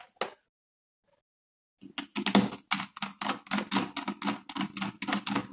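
Screwdriver turning a terminal screw on an ELCB to clamp a wire. A few clicks come first, then a pause of over a second, then a fast run of clicks, about five a second, from a little over one and a half seconds in.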